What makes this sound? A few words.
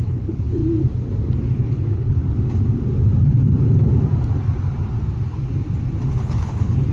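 background rumble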